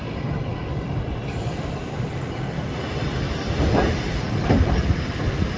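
Carriage of a steam-hauled suburban train rolling slowly through a station, heard from a carriage window: a steady low rumble of the wheels on the track, with two louder clunks about three and a half and four and a half seconds in.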